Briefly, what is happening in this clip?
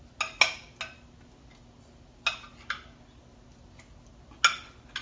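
Metal cookware and utensils clinking and knocking: about ten sharp, ringing clanks in small clusters as pieces of boiled pork hock are put into a pot.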